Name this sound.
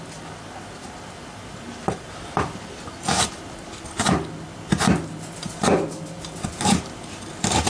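dishes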